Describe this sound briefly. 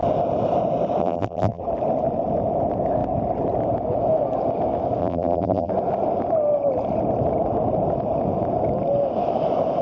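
Sea waves washing and sloshing around a camera held at the water's surface in the surf.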